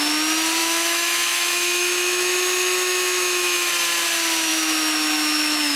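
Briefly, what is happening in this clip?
Router motor spinning a straight bit up through a router table, running free without cutting.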